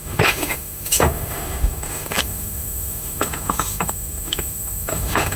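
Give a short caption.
Irregular light clicks and knocks, about a dozen, of hoses and parts being handled and moved aside in a truck's engine bay, over a faint low rumble.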